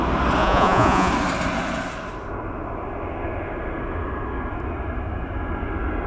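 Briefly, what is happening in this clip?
Boeing 787-8's Rolls-Royce Trent 1000 turbofans at takeoff thrust.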